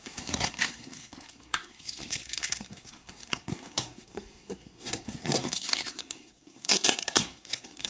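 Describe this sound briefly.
A cardboard box being opened by hand: packing tape slit and torn off the seam.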